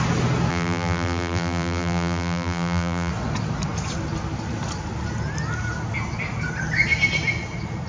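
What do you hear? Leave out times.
Macaque calls.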